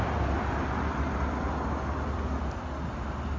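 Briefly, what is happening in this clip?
Outdoor traffic noise: a steady low rumble.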